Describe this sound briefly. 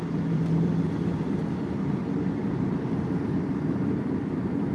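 Car cabin noise while driving at a steady pace: the engine and tyre-on-road noise make a continuous low drone.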